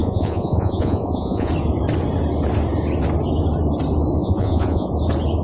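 Footsteps climbing stone stairs, about two steps a second, over a steady high-pitched insect chorus that drops out briefly a couple of times.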